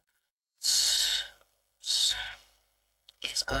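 A woman sighing twice, two breathy exhalations about a second apart, the second fading away.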